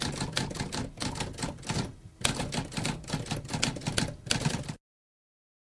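Typewriter keys typing in a fast, uneven run of clacks. There is a short pause about halfway, followed by one sharper strike, and the typing stops abruptly near the end.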